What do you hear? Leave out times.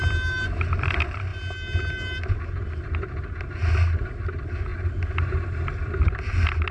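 Wind buffeting the microphone in a heavy, gusty rumble, with water rushing and splashing along the hull of a GP14 sailing dinghy under way.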